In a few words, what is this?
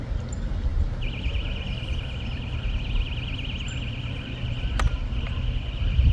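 wind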